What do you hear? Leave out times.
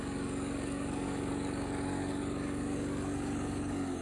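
Lawn-Boy 8237 mower's two-stroke engine running steadily under a cutting-and-bagging load.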